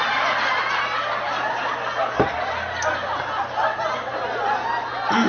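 Continuous laughter and chuckling, with a single sharp knock about two seconds in.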